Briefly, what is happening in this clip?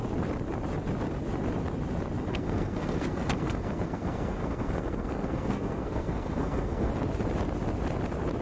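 Steady wind rush on the microphone of a motorcycle riding at highway speed, with the bike's engine and road noise beneath it.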